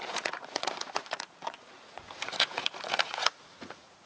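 Dry crackling and rustling made of many quick clicks, dense for the first second and a half, again for about a second after a short lull, then dying away.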